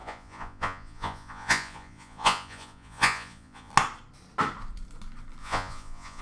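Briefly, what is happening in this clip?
Hands handling trading-card boxes and a hard plastic card case on a glass counter: a string of sharp clicks and knocks, with crinkling of packaging in between.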